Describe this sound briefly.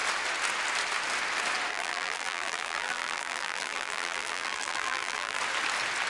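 Audience applauding steadily in a concert hall.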